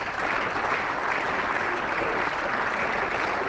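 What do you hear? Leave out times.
Steady applause from members of a parliament, many people clapping together without a break.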